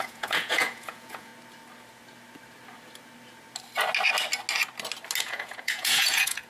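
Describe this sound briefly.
Metal parts of a 3.5-inch floppy drive clinking and scraping as gloved hands pull the spindle motor's rotor off its steel chassis.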